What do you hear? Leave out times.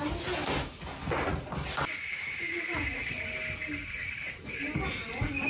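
A cleaver chopping through a slab of dough onto a plastic cutting board.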